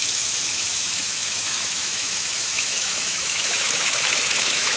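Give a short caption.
A dense crowd of koi churning and splashing at the pond surface as they feed: a steady watery hiss.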